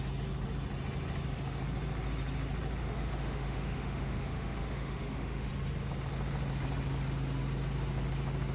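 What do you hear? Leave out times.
Helicopter in flight heard from inside the cabin: a steady, loud drone of engine and rotor with a strong low hum.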